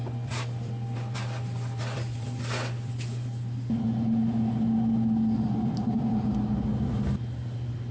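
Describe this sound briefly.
Hands rubbing and crumbling sandy biscuit dough on a wooden board, with soft scattered crackles and rustles over a steady low hum. The hum grows louder.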